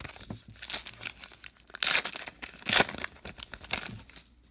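Wrapper of a 2019 Topps Allen & Ginter trading-card pack crinkling and tearing as it is ripped open by hand, with the loudest rips about two and three seconds in.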